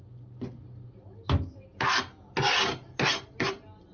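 Kitchen knife blade scraping across a cutting board, about five quick scrapes in the second half, as loose sculpin roe is scraped off its membrane and gathered.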